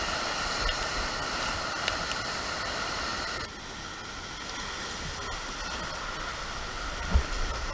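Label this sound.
creek rapids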